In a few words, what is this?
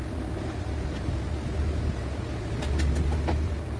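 screwdriver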